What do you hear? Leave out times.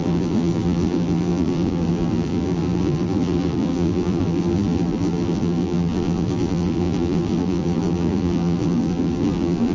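Steady cabin noise of a Boeing 737-800 on the ground: the even rumble of its CFM56-7B jet engines and the runway, heard from inside the cabin over the wing. It holds at a constant level with no rise or fall.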